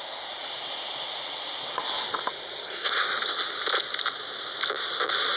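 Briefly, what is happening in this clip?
Heterodyne bat detector (Magenta Bat5) tuned to about 22 kHz, giving a steady hiss with runs of sharp, irregular clicks from a bat's echolocation calls.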